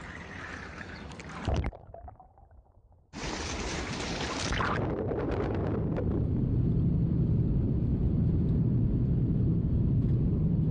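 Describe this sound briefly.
Jet airliner engines heard from inside the cabin just after takeoff: a loud steady roar with a low drone.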